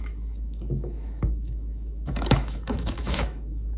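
A few scattered light clicks and taps, irregularly spaced, the sharpest about one and a half seconds in and small clusters around two and a half and three and a half seconds.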